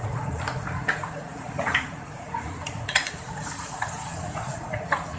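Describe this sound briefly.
Wooden spatula stirring and scraping thick bubbling masala in an aluminium karahi, with a few sharp clicks of the spatula against the pan.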